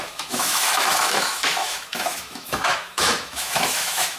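A paper bag and plastic crafting tools being handled on a tabletop: paper rustling and a few light plastic knocks, the sharpest about three seconds in.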